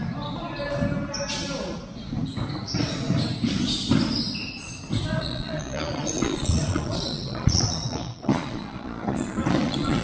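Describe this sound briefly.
Futsal match in a large indoor hall: the ball knocks repeatedly as it is kicked and bounces on the court, amid players' shouted calls that echo around the hall.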